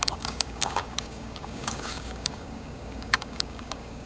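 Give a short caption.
Chihuahua puppies play-biting, their mouths and paws making a scatter of small sharp clicks and snaps in two flurries.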